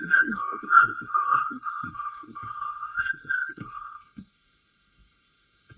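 A person whistling a short, wandering tune for about four seconds, the notes stepping up and down, over soft clicks of a computer mouse scrolling through files.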